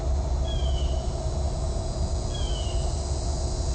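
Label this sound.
bird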